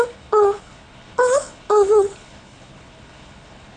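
A woman's voice singing unaccompanied: four short wordless notes over the first two and a half seconds.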